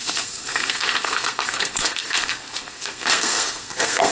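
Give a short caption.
Hands rummaging through foam packing peanuts and plastic wrapping in a cardboard box.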